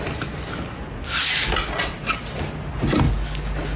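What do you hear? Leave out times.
Intermittent rubbing and scraping swishes with scattered light knocks: engineered-wood chevron flooring planks being handled and set into place.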